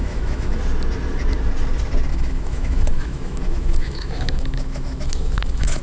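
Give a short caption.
Pencil scratching and rubbing on drawing paper in many short, quick strokes, picked up by a microphone on the drawing hand's wrist.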